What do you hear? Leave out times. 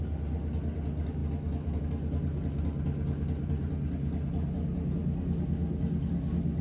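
Chevrolet 327 small-block V8 on an engine dyno, running steadily and smoothly at low speed, purring like a kitten.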